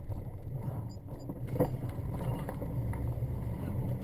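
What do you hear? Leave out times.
Jeep Grand Cherokee's engine running under load, heard from inside the cabin as it drives a rough offroad stage, with several knocks and bangs from the body and suspension over the bumps.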